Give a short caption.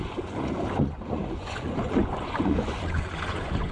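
Kayak paddling: water splashing and sloshing around the paddles and hull, with wind rumbling on the GoPro microphone.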